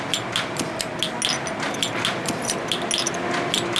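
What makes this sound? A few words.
knocking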